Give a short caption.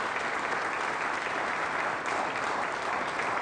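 Audience applauding.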